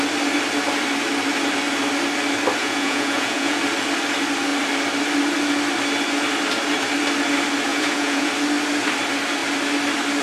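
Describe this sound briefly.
Vitamix high-power blender running steadily with a full jar of frozen fruit and juice: a loud, even whir with a constant hum, like a jet engine, its pitch unchanging. A few faint ticks from counter-top items sit under it.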